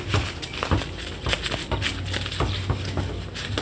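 A basketball being dribbled on the ground, with dull thuds at an uneven pace of a few bounces a second, and players' feet scuffing as they move.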